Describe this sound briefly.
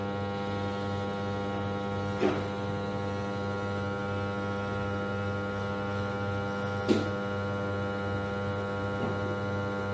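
Hot air plastic welder's blower running with a steady electric hum made of many even tones, as it heats a plastic welding strip and the panel. A few short clicks or taps sound now and then over it.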